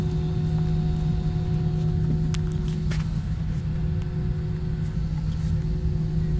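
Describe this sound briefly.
Jet airliner's engines at steady takeoff thrust, heard inside the cabin: a loud, even rumble with a constant low drone, and a few faint clicks and rattles.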